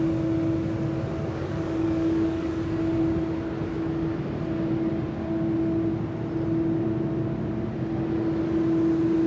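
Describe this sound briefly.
Scania P270 street sweeper truck working, its diesel engine and sweeping gear running with a steady whine over a constant hiss of brushing on the road.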